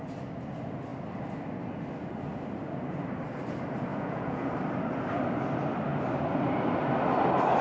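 TTC subway train approaching through the tunnel, a rumble that grows steadily louder and swells sharply near the end as the train nears the platform.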